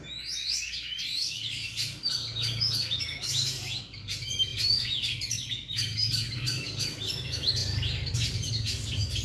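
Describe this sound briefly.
Caged songbirds, a cendet (long-tailed shrike) among them, singing and chirping in rapid, varied, nearly unbroken phrases. The birds are set near one another to provoke competitive singing ('ngetrek'), the usual way of training a contest bird's fighting spirit.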